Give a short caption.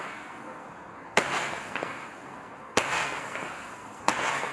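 Black Cat 'Stardust' consumer firework cake firing shot after shot, each a sharp report trailing off into crackle as the glittering stars burst.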